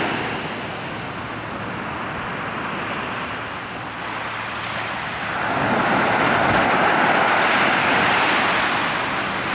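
Small ocean waves breaking and washing up a beach, the surf swelling about five and a half seconds in and easing off toward the end.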